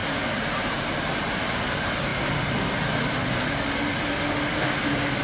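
Steady room noise of a large barber shop: an even hum and hiss, with a faint low hum in the middle.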